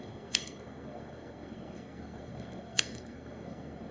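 Hairdressing shears snipping hair twice, two crisp clicks about two and a half seconds apart, over faint room hum.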